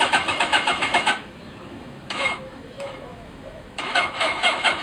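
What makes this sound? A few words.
motorcycle engine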